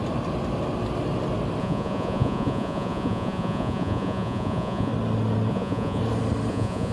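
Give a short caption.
New Holland combine harvester running steadily while it cuts and threshes rice, its diesel engine a constant low hum under dense machinery noise.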